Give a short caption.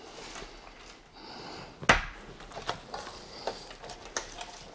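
Sharp clicks and light knocks.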